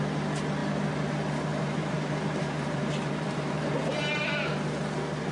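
Goat bleating once, a high-pitched call about four and a half seconds in, over a steady low hum.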